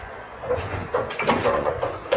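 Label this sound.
elevator doors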